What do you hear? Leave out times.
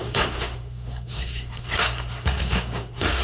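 A picture frame being handled: irregular rustling and crinkling of its paper insert, with a few sharp clicks and knocks from the frame.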